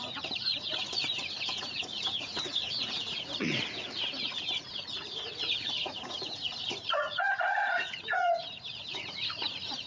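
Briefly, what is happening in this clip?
A crowd of chicks and ducklings peeping all at once, a dense, high, continuous chatter of rapid chirps.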